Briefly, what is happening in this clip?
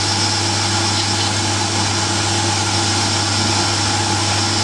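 Belt-driven milling machine running steadily at about 2000 RPM, a homemade carbide flow drill spinning with its point pressed into a hard steel file to friction-heat its way through.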